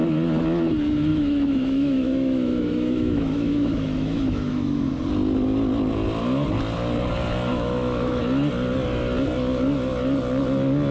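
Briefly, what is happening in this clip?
Yamaha dirt bike engine running under constantly changing throttle while being ridden, heard from on the bike, the pitch rising and falling with the revs.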